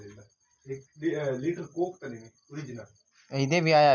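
A cricket chirping in a steady, high, evenly pulsing trill, under men's voices talking in bouts that get loudest near the end.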